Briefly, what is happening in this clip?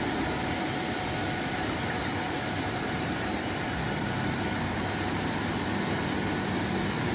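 Steady rushing noise of flowing water spilling through a culvert into a canal, with a faint steady hum under it.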